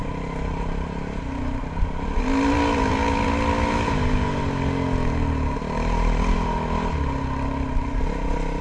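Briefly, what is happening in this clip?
2007 Yamaha WR450F's single-cylinder four-stroke engine pulling the bike along a dirt trail, its revs rising and falling with the throttle.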